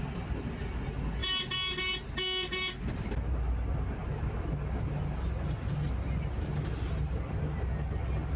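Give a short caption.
Volvo coach's diesel engine running with a steady low drone as the bus cruises along the highway, heard from inside the cabin.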